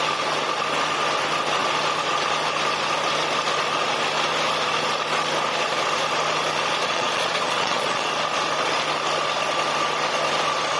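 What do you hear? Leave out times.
Borewell drilling rig running steadily: a loud, unchanging engine and compressor roar with a steady whine.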